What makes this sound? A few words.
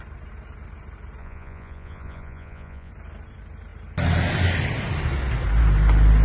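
traffic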